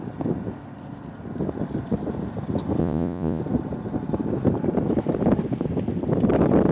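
Wind buffeting the microphone on a sailboat under way, in rough gusts that grow louder over the last few seconds.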